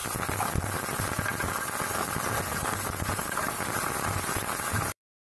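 Cashew nuts and raisins sizzling and crackling in hot melted ghee in a frying pan, a steady hiss with many small pops. The sound cuts off suddenly about five seconds in.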